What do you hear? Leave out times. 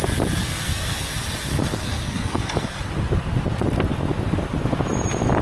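Wind buffeting the microphone of a camera carried on a moving bicycle: a loud, steady low rumble, with scattered small knocks and rattles from the bike on the road.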